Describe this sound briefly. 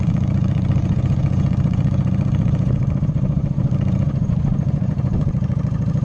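Cruiser motorcycle engine running steadily at low road speed, heard from on the bike.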